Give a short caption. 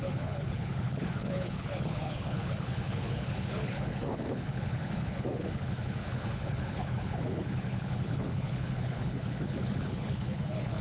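Ducati V-twin motorcycle engines idling steadily, a low even rumble with no revving, while people talk indistinctly over it.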